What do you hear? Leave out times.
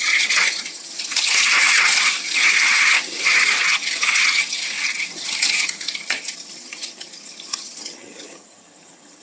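Hands crushing and crumbling a ball of dried soap curls: dense, crisp crunching and crackling in spells.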